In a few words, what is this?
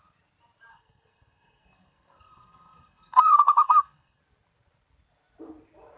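zebra dove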